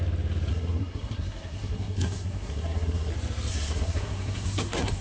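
A vehicle engine idling: a loud, steady low rumble with a quick fine pulse, and a couple of light clicks over it.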